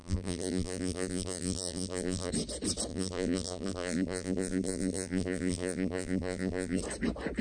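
Scraping the coating off a scratch-off lottery ticket: a quick run of rapid back-and-forth scratching strokes that starts about half a second in and stops shortly before the end.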